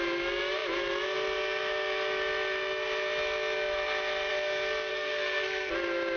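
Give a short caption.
Steam whistle of the narrow-gauge K-28 #473 locomotive blowing one long chord of several tones.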